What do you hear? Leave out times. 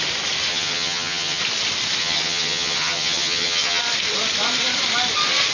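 Heavy rain pouring steadily onto flooded road and pavement, an even hiss of drops splashing into standing water.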